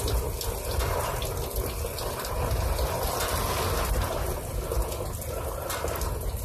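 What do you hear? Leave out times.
Water pouring from a cooler jug into the plastic tank of an ATV-mounted sprayer.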